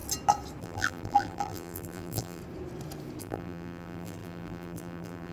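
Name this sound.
cooking pot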